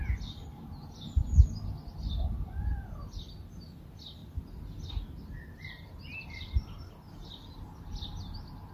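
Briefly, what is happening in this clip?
Small songbirds chirping and singing: quick high chirps keep coming.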